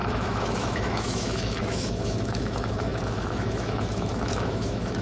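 Coconut-milk dill cream sauce simmering in a pan, a faint steady bubbling with fine crackles, over a low steady hum.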